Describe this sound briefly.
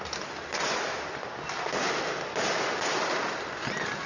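Fireworks going off across the city: a string of about five sharp bangs, each trailing off in a long echo, over a steady background of distant popping and crackling.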